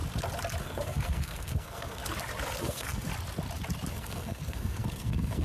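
Seawater lapping and splashing against the hull of a small outrigger fishing boat, with a low uneven rumble of wind on the microphone.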